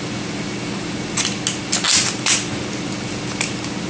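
A handful of faint, sharp clicks and taps from a small precision screwdriver and a tiny lens screw being handled and picked up, the loudest about two seconds in.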